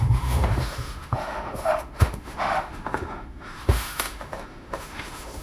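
Paper rustling as a hand slides over the pages of a large hardcover art book and turns a page, with a few soft taps and low thumps of the book.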